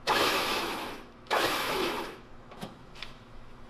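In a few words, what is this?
winch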